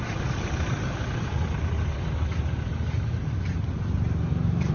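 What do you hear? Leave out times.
Street traffic.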